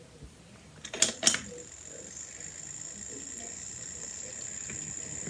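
Two sharp clicks about a second in, then a Barbie toy blender's small motor running with a faint, steady, high whine.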